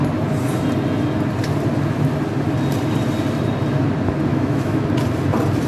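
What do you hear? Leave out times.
A steady low hum runs under the soft rustle of salted, chopped radish greens being squeezed and kneaded by hand in a steel colander, with a few faint light clicks.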